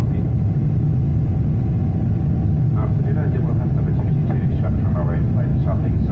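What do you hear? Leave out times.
Steady cabin noise of a Boeing 747 in its climb, a constant low rumble of engines and airflow heard from a window seat inside the cabin.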